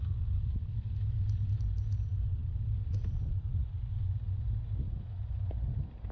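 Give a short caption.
Steady low rumble of wind and road noise on a camera moving along a road behind a road cyclist.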